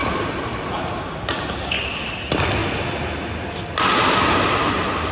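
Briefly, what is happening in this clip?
Badminton rally.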